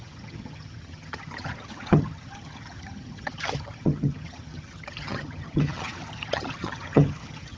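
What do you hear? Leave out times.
Small boat being paddled through floodwater.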